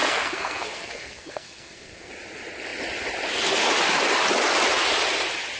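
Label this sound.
waves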